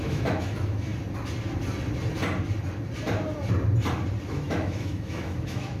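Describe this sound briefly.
Steady machinery hum in a ship's engine room.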